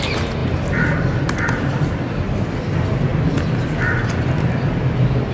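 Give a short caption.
A few short, faint caws of crows in the background.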